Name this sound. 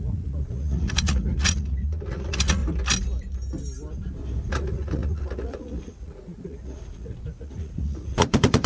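machine gun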